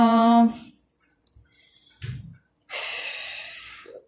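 A woman's drawn-out word trails off, then after a pause a short breath sound and a long exhale of about a second that slowly fades.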